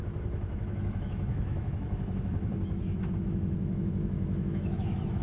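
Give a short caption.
Yamaha M-Slaz motorcycle's single-cylinder engine running under way, with wind and road noise.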